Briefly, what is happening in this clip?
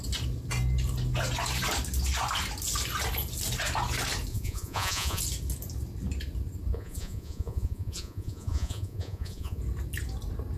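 Eating from a steel bowl with the fingers: small scattered clicks and soft wet sounds of food being scooped.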